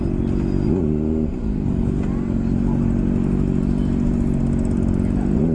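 Honda CBR600RR's inline-four engine running at low speed in traffic, with two brief rises and falls in revs, about a second in and near the end.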